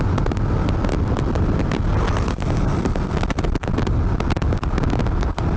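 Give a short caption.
2007 Yamaha Vixion's single-cylinder four-stroke engine running steadily while cruising at about 40–47 km/h, a constant low drone mixed with road and wind noise.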